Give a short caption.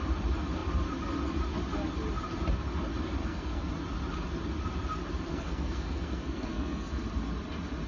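Heritage train running along the rails: a steady rumble of wheels on track.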